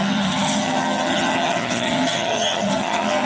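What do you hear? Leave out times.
A Group H modified saloon car's engine revving hard and dropping off again and again as it accelerates and brakes through the slalom gates.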